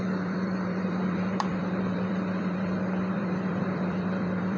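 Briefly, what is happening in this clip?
Hot air rework station blowing steadily, a fan hiss over a low hum, heating a phone's RAM chip to melt its solder so it can be lifted off the board.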